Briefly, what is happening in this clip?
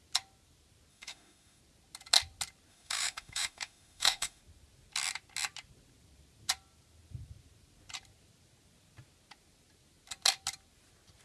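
Olympus PEN EE-3 half-frame film camera worked by hand: a long string of sharp mechanical clicks from its shutter and controls, often in quick clusters of two to four, with pauses between them.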